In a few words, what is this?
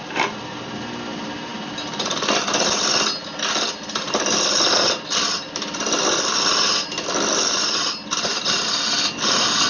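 wood lathe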